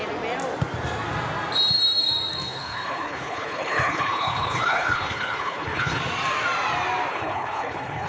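Volleyball being played in an echoing sports hall, with players and spectators shouting throughout. A volleyball bounces a couple of times, a referee's whistle sounds briefly about one and a half seconds in to start the rally, and a loud sharp smack of the ball on hands comes near the end as an attack meets the block at the net.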